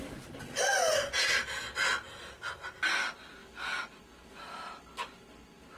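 A young woman's loud, voiced gasp about half a second in, followed by several quick, audible breaths that grow fainter.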